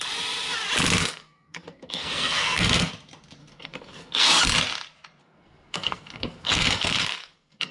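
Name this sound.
impact driver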